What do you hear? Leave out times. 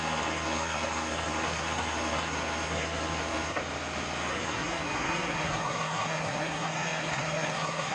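Schwing BPA750 trailer concrete pump running with its hydraulics put under pressure.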